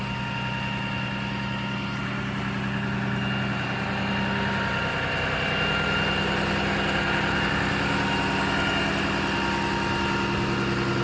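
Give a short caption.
Ram 5500's 6.7 Cummins turbo-diesel idling steadily, with a low hum and a few higher steady tones.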